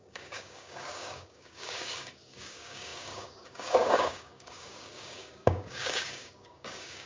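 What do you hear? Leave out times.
A hand working a crumbly mix of flour, sugar and egg in a plastic bowl.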